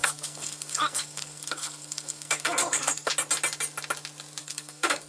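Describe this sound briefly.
Corn kernels frying in hot butter in a steel wok, sizzling with many sharp clicks and pops, while a metal utensil scrapes and clinks against the wok as the corn is stirred.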